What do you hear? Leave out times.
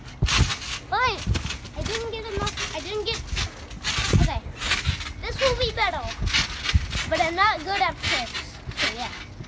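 Children bouncing on a trampoline: dull thuds of landings and knocks from a handheld phone being jostled, with short wordless shouts and calls from the kids.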